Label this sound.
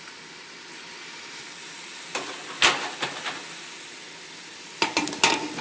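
cooking pot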